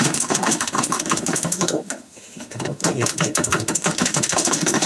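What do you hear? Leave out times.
Long wooden cooking chopsticks beating raw eggs in a plastic measuring cup: fast, steady clicking against the cup's sides.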